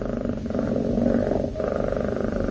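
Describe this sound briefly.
A kitten purring steadily and softly.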